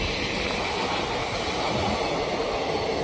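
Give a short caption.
ICF passenger coaches of an express train rolling past at speed, their wheels clattering over the rail joints.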